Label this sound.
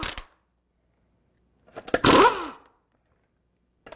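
impact wrench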